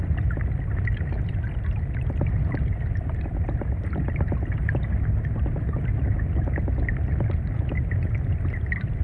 Utena, Lithuania, flooded river underwater
hydrophone in flooded river
Utenos apskritis, Lietuva, 13 March 2021